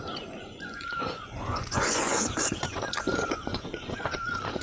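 Close-up eating sounds of a person chewing cooked fish head: wet chewing and lip-smacking with many small sharp clicks, and a louder noisy rush about two seconds in.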